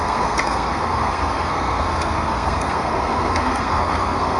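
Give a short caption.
Steady low rumbling outdoor background noise, like wind or traffic, with a few faint ticks.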